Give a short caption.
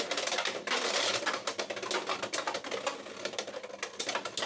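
Beyblade X spinning tops, Driger Slash among them, clattering and colliding in a plastic stadium.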